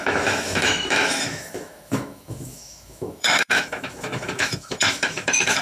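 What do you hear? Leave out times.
Thin oklava rolling pin rolling back and forth over dough on a floured table, clattering and knocking against the tabletop under the palms, in runs of quick clicks and taps with brief pauses between them.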